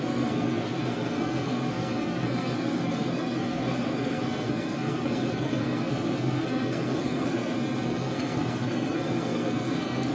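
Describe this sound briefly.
Battered chicken pieces sizzling and bubbling steadily as they deep-fry in hot oil, over a steady low hum.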